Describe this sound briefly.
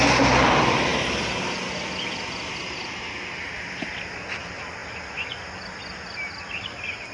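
A vehicle passes.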